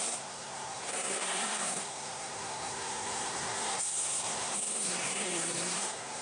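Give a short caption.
Pneumatic air impact hammer with a chisel bit, chipping porcelain floor tiles and their cement bed off the subfloor.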